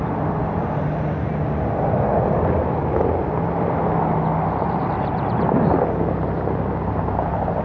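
A vehicle engine idling steadily at a constant low hum over an even background rush.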